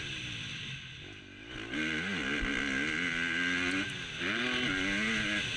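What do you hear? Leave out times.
KTM 250 SX-F four-stroke single-cylinder motocross engine at full riding pace, its pitch climbing and dropping over and over as the throttle is opened, gears are changed and the throttle is closed for corners, with a few short lulls where it backs off.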